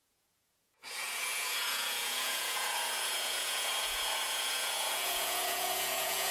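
Bosch jigsaw switching on about half a second in and cutting along a straightedge guide through an SPF board, a steady high motor whine over the blade's sawing noise.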